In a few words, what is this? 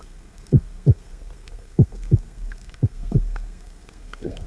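underwater water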